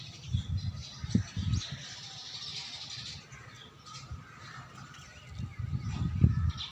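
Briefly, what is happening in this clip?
Birds chirping in patchy bursts, with irregular low bumps and rumbles underneath.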